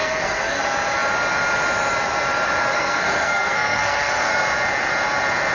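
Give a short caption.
Chicago Electric heat gun switched on and blowing hot air onto a freshly applied tire letter.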